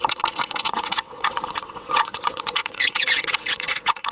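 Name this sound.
hand tools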